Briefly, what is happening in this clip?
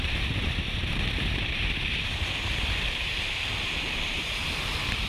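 Loud, steady wind noise on an action camera's microphone from a moving car, over a low road and engine rumble.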